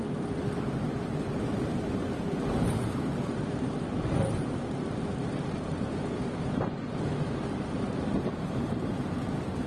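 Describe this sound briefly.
Truck cab interior while driving: the diesel engine running steadily at cruise under a constant rumble of road and wind noise, with a faint held engine tone and a few brief knocks from the cab.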